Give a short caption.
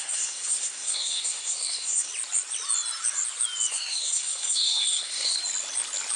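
Small birds chirping in short falling calls, with a rapid high trill, over a steady rush of running water.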